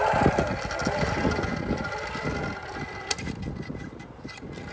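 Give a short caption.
Playground zip line trolley running along its steel cable.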